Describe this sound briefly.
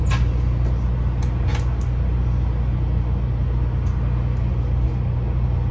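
Steady low engine drone, with a few short sharp clicks scattered over it.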